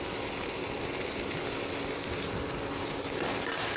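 Mint leaves and mustard-seed tempering sizzling in hot oil in a nonstick wok. From about three and a half seconds in, a spatula stirs the pan, scraping against it with sharp clicks.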